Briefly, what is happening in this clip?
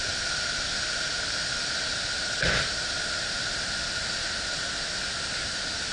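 Steady outdoor background hiss.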